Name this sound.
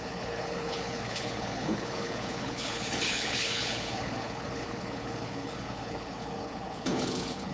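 truck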